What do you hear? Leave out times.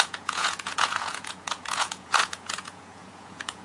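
Rubik's cube being turned quickly by hand.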